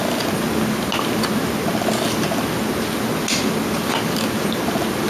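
Whittling knife slicing into basswood: soft cuts with a few sharp clicks as the blade shears through, the loudest about three and a half seconds in.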